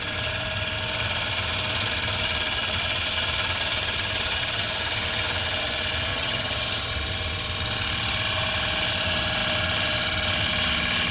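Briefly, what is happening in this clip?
Wood lathe spinning a bowl while a blunt turning tool, dulled by silica in the wood, cuts into it: a few light taps.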